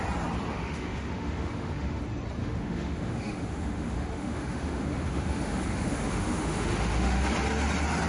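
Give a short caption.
City road traffic: cars driving past.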